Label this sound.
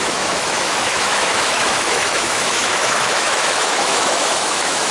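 ocean surf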